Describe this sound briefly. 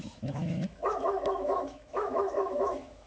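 A dog growling.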